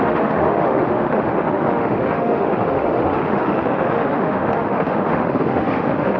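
Enduro motorcycle riding a rough dirt trail, heard through an action camera's microphone: steady wind buffeting on the microphone over the engine running.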